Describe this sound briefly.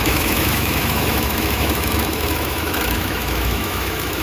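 Handheld power saw cutting through a steel boiler pipe.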